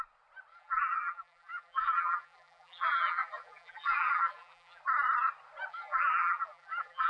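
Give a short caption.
Velvet scoter calling.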